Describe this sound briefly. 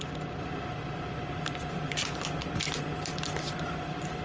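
Artist trading cards in clear plastic sleeves being handled.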